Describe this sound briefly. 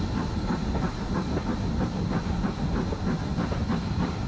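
Passenger train running along the track, heard from a carriage window: a steady, loud mix of wheel-on-rail running noise and hiss.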